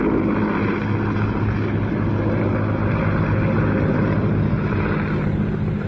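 Mi-17 military transport helicopter flying past: a steady, loud rotor and turbine drone with a low hum, easing off slightly near the end as it draws away.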